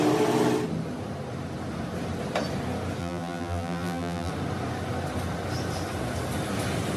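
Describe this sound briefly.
Machine-shop machinery running with a steady low hum and a few sharp metallic clicks.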